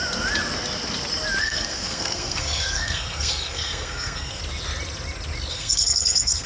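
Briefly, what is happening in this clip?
Outdoor dawn sounds: scattered short bird calls over insects chirring.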